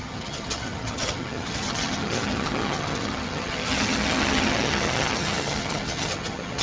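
Street traffic noise, swelling louder for a couple of seconds about three and a half seconds in as a vehicle passes close by.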